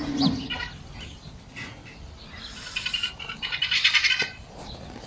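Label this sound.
rooster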